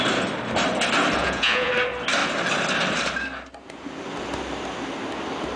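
Demolition excavator's hydraulic crusher biting into concrete: dense crunching and cracking over the machine's low engine rumble. Just before three and a half seconds in it cuts to a quieter, steady machinery noise.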